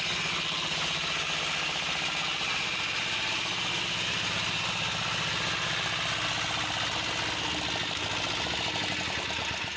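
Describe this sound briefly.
Greaves 5 HP single-cylinder diesel engine of a concrete needle vibrator running steadily with a loud, even clatter.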